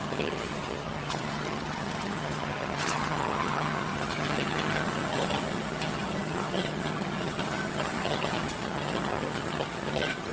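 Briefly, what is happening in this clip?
Noodles being stir-fried in a wok over a gas burner: a steady sizzle with many quick clicks and scrapes of a metal spatula against the wok.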